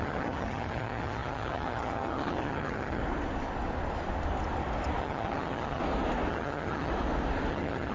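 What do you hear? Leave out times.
Road traffic passing, several vehicles swelling and fading one after another over a steady low rumble.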